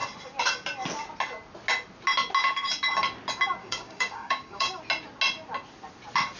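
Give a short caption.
Utensil clanking and scraping around inside a small pan in irregular runs of quick clinks, the pan ringing briefly after the harder hits: a toddler's pretend stir-frying.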